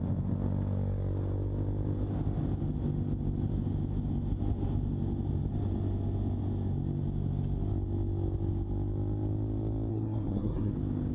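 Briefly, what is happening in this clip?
Honda Monkey 125's single-cylinder four-stroke engine running while riding.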